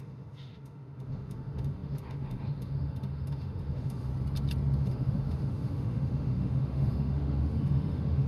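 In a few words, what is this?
car interior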